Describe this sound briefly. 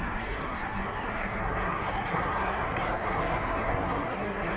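Jet engines of a twin-engine Boeing 767 airliner rolling along the runway.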